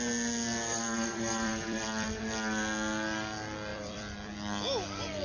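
Gas-powered RC airplane's two-stroke engine running steadily in flight, with small swells in loudness. About four and a half seconds in, a person's short shouted exclamation cuts in over it.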